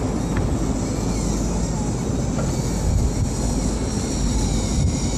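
Steady rush of wind and sea on a running sportfishing boat, with a low engine rumble and gusts thumping on the microphone from about halfway through.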